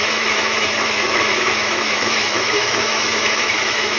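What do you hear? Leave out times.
Blendtec blender running on a timed cycle, blending frozen kale, mango and banana in coconut milk: uneven.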